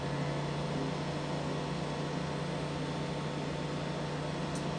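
300 W Quiet Cut spindle motor running steadily with no load, a Torx wrench chucked in its collet: an even hum with a strong low tone over a light hiss. It is running on an M4 counterclockwise command but still turning clockwise.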